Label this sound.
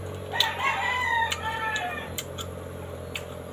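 rooster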